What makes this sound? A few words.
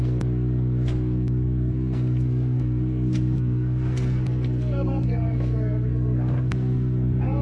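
boat engine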